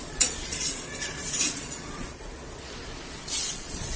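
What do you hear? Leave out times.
Thick poha (flattened rice) sizzling as it deep-fries in hot oil in a kadhai. A wire-mesh strainer stirring it scrapes and clinks against the pan now and then.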